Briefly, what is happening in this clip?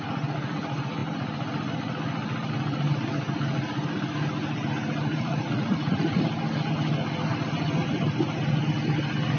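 Steady engine noise and road noise from the filming vehicle driving close behind a two-wheel hand tractor pulling a wooden trailer.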